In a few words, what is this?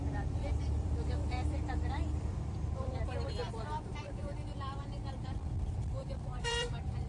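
bus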